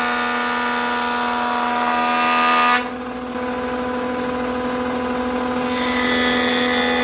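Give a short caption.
Jointer running with a steady motor hum as its cutterhead planes a pine board in repeated passes.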